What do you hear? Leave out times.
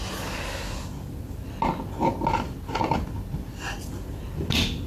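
Light knocks and taps of hard plastic and acrylic as a clear acrylic panel and its black plastic light base are handled.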